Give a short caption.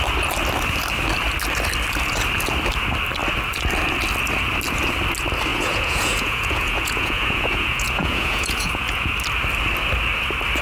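Eating sounds: chopsticks clicking and tapping against a cauldron-lid griddle and dishes, and chewing.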